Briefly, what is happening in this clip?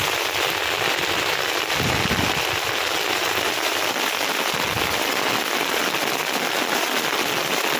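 Pouring rain falling on open water and wet ground: a dense, steady hiss of countless drops.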